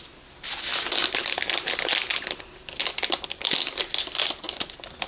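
A plastic blind-bag pouch crinkling as it is handled and pulled open by hand. The crackle starts about half a second in and has a brief lull about two and a half seconds in.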